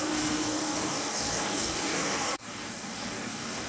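Steady machine noise in a body shop: a loud, even hiss with a low hum under it. It cuts off abruptly about two and a half seconds in, and a slightly quieter steady noise of the same kind follows.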